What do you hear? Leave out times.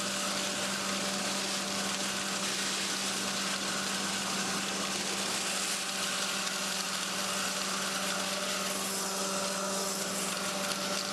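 3 HP double-chamber electric grinding mill (flour and spice pulverizer) running under load as it grinds dry grain fed into its hopper: a steady whirring hum that holds one pitch.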